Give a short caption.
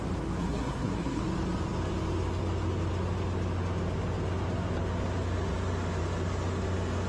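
International Harvester 1486 tractor's six-cylinder turbo diesel engine running steadily under way.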